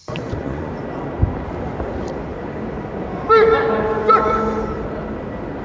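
Taekwondo arena crowd hubbub from the match broadcast, with a single raised voice calling out about halfway through and a dull thump early on.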